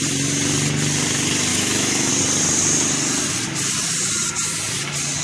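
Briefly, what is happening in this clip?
Air spray gun hissing steadily as it sprays paint, with a few short breaks.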